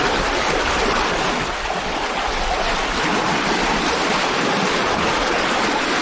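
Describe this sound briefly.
Small sea waves washing onto a pebble shore: a steady hiss of surf that swells a little now and then.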